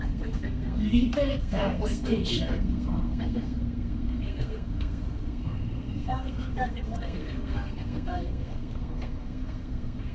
Soundscapes > Urban
250807 102101 PH Travelling in MRT through Manila
Traveling in lRT (light rail transit) through Manila (binaural, please use headset for 3D effects). I made this binaural recording in a new model of train travelling on LRT (light rail transit) through Manila (Philippines), from Libertad station to Monumento station. One can hear passengers chatting, the doors of the train opening and closing, the buzzer when the doors close, voices announcements, and more. At the end of the file, I exit to the train station. Recorded in August 2025 with a Zoom H5studio and Ohrwurm 3D binaural microphones. Fade in/out and high pass filter at 60Hz -6dB/oct applied in Audacity. (If you want to use this sound as a mono audio file, you may have to delete one channel to avoid phase issues).
ambience, announcements, atmosphere, binaural, buzzer, children, doors, field-recording, horn, kids, LRT, Manila, men, noise, noisy, passengers, people, Philippines, platform, police-siren, public-transportation, soundscape, station, train, voices, women